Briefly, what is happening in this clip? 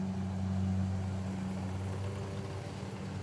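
Tracked rice combine harvester's diesel engine working hard as the machine churns through deep, boggy mud.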